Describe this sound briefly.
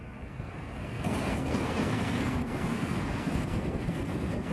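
Passenger train passing through the station at speed on the near track.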